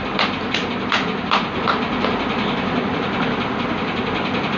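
A baby's hands clapping, about six quick claps in the first two seconds, over a steady background noise.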